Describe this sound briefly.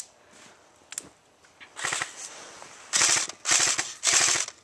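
Airsoft guns firing: scattered single shots.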